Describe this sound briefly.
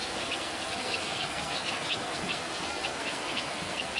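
Ducklings and chicks peeping constantly, many short high cheeps overlapping, over a steady hiss, with two brief dropouts in the sound.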